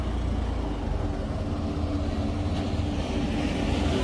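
Motorcycle engine running steadily on the move, with rushing wind noise.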